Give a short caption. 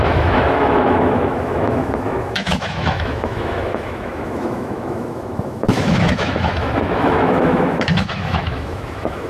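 Italian cylinder aerial firework shells bursting one after another.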